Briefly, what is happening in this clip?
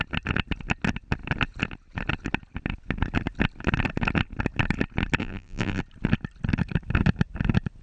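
Water sloshing and splashing around a Border Terrier as it swims, in rapid irregular slaps close to the microphone, which rides at the waterline.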